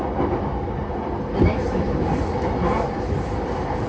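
Steady running noise of a JR Yamanote Line commuter train heard from inside the car: wheels rumbling on the rails. A single short knock comes about one and a half seconds in.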